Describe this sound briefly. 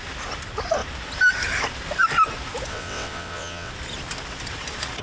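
Hunting hounds whining and giving short yelps.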